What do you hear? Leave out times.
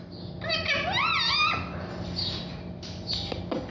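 Indian ringneck parakeet chattering and talking in short, separate bursts of squawky, pitch-gliding notes.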